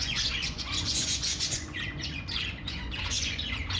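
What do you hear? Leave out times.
A group of caged budgerigars chirping and chattering: many quick, high, overlapping chirps and warbles with no pause.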